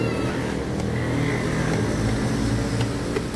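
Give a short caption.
A motor vehicle engine running steadily.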